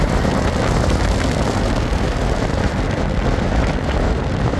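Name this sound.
car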